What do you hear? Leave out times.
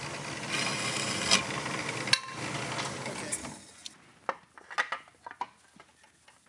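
Milling machine running steadily with a low hum.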